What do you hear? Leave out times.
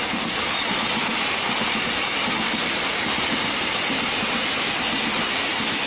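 Double-stack container freight wagons rolling past close by, their wheels running with a steady rumble and a regular clickety-clack over the rail joints.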